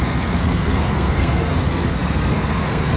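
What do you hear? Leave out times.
Steady low rumble of heavy diesel excavator engines running, mixed with highway traffic noise.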